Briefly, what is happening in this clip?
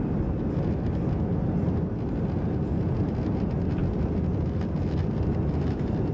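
Cabin noise of an Airbus A319-114 climbing out just after takeoff: its CFM56 engines running at takeoff thrust together with the rush of air, a loud, steady, low noise heard from a seat over the wing.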